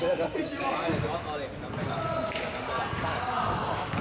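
A basketball being bounced on an indoor court floor by a player at the free-throw line, with voices talking over it.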